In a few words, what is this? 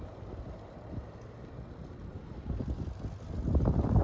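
wind noise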